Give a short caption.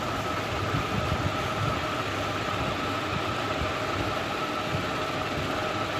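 Steady hum of a running motor, with a faint steady whine over an even hiss.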